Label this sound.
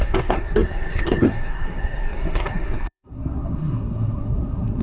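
fan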